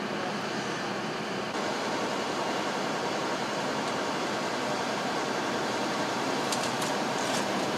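Steady mechanical hum and noise of idling emergency vehicles, slightly louder about one and a half seconds in, with a few short clicks near the end.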